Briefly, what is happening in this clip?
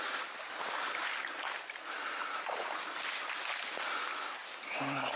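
Footsteps swishing and rustling through tall grass and reeds, over a steady high chirring of night insects such as crickets.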